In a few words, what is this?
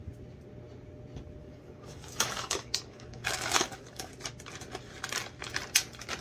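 snack wrapper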